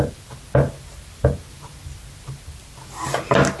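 A clear acrylic-mounted photopolymer stamp tapped onto an ink pad to ink it up: three short, soft taps in the first second and a half.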